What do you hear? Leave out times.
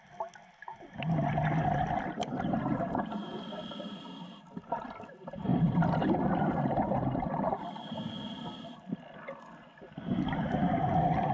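Scuba diver breathing through a regulator underwater. Each breath is a short hiss as air is drawn in.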